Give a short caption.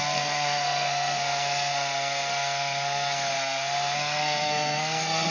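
Gas chainsaw running at full throttle, cutting into a large tree trunk.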